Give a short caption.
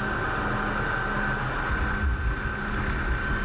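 MD 500 (Hughes 369HS) turbine helicopter heard from inside its open-sided cockpit in low flight: a loud, steady mix of engine and rotor noise with a constant high whine on top and a regular pulsing beneath.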